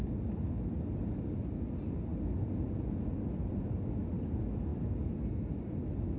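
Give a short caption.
Steady low cabin noise inside an Airbus A320neo airliner descending on approach: the even rush of the jet engines and airflow, unchanging throughout.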